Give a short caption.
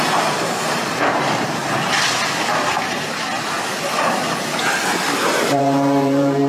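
A ship's horn sounding one long, steady blast of several tones together.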